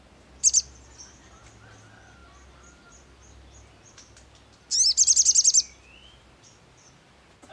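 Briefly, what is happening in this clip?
Male olive-backed sunbird (sogon) singing.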